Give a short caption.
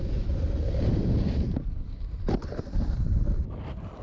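A snowboard scraping and carving over packed snow, with wind buffeting the microphone.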